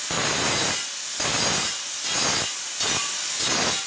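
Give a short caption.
Angle grinder cutting a round hole through a ceramic tile.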